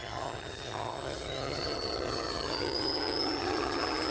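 Electric ducted fans of a large-scale RC Airbus A350 model in flight: a steady rushing hiss with a high whine that rises in pitch in two steps, about one and a half seconds in and again near the three-second mark.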